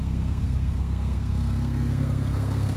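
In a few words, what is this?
car engine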